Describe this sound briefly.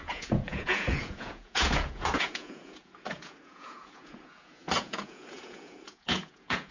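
Irregular sharp knocks and bumps of wooden doors and debris being pushed and stepped over in a cramped room.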